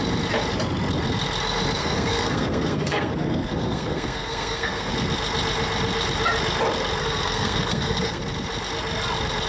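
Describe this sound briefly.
Caterpillar D8 bulldozer's diesel engine running steadily as the crawler creeps up onto a lowboy trailer, with a few sharp knocks from the tracks and machine.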